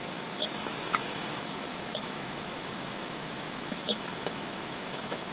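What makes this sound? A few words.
computer mouse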